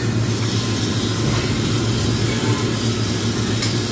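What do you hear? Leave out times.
Submerged arc welding equipment running.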